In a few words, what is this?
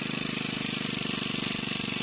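boat engine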